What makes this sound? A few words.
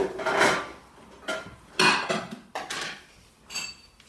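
dishes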